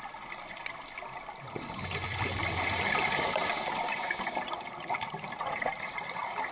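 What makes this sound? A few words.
scuba bubbles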